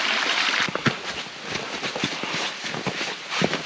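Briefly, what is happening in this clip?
Footsteps crunching on a thin layer of snow over dry leaf litter, a dense crackle of many small irregular crunches.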